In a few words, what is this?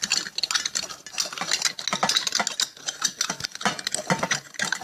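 pot lid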